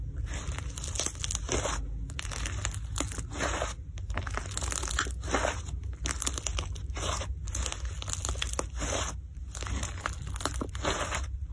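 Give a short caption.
Soft clay slime being kneaded and squeezed by hand, with rapid sharp crackles and pops of air trapped in the airy, foam-like dough.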